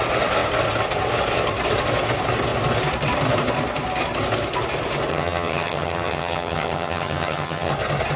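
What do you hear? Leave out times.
Steam traction engine running on the road: a steady, rhythmic mechanical beat from its motion and exhaust.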